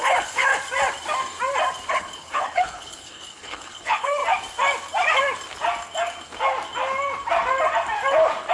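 A pack of beagles baying as they run a rabbit's scent trail, many voices overlapping in a rapid chorus. The baying dips briefly about two and a half seconds in, then picks up again.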